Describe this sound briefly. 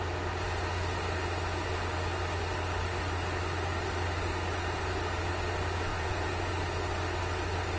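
A 3 kVA Axpert-type hybrid inverter running on battery while powering a load. It gives a steady low hum with an even hiss over it and a faint steady whine, unchanging throughout.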